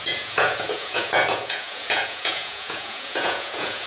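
Chopped green onion sizzling as it drops into hot oil in a steel kadai. Repeated sharp metal taps, about two a second, come from the steel colander being knocked against the pan to shake the onion out.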